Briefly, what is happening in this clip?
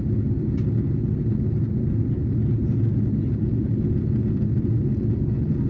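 Airbus A330-300 cabin noise in flight on descent: a steady low rumble of engines and airflow heard from a window seat over the wing.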